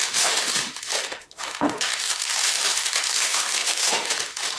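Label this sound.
card pack wrapper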